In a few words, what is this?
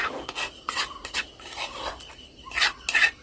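food mixing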